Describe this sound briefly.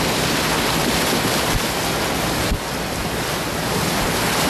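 Water rushing and splashing as a car's front wheel drives through a shallow stony mountain stream, with a low engine note underneath and a few sharp knocks of stones under the tyres. Wind buffets the microphone.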